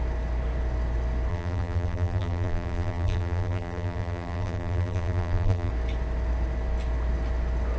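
Steady low hum of an electric fan, with a few faint clicks of chopsticks against the bowls as noodles are eaten.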